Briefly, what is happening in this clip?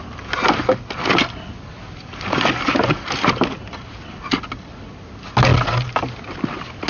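Dry dead branches cracking and snapping, with wood knocking against wood, as firewood is pulled from a pile of fallen branches. It comes in several separate bursts.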